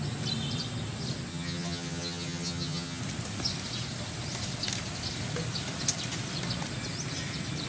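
Outdoor ambience: a steady low background rumble with scattered faint high chirps of small birds and an occasional faint click.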